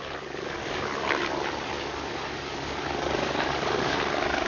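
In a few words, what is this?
helicopter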